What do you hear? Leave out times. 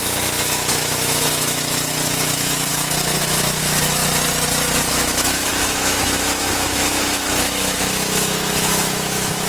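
Cub Cadet RT 65 rear-tine tiller's Honda 6.5 hp engine running under load as its reverse-turning tines churn soil.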